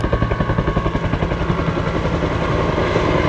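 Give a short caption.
Helicopter with a two-bladed main rotor flying over, its steady rotor beat loud.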